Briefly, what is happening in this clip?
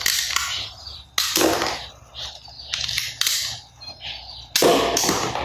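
Mini toy gun firing: a string of a dozen or so short gunshot sounds, unevenly spaced, some coming in quick pairs.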